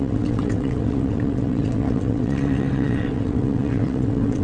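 A spatula stirring vegetables in a pan over a gas flame, with light scattered clicks of the spatula against the pan, over a steady low hum.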